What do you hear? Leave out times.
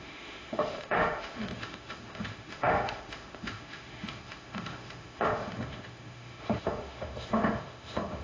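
Hand pump of a Corky needle-type air-pressure cork extractor being worked.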